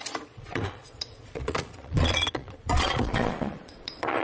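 A string of knocks and clinks as glass jars are handled and set down on a hard kitchen benchtop, with one louder knock about two seconds in.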